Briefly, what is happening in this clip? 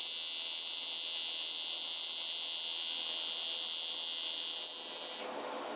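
AC TIG welding arc from a Primeweld 225X on 1/8-inch aluminum flat bar: a steady high-pitched buzzing hiss.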